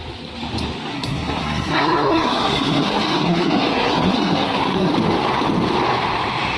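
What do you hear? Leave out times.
Passenger trains running through on the rails, with the rumble of wheels and engines and several blasts of the train horn.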